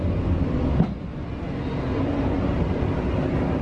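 Steady low rumble and hum of a warship's interior, the ventilation and machinery noise of a passageway, with a single sharp knock about a second in.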